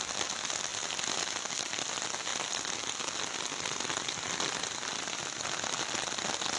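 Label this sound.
rain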